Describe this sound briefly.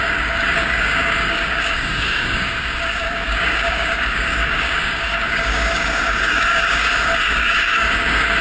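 Steady rushing of wind over the microphone, mixed with the sliding of skis over firm, hard-packed snow during a downhill run.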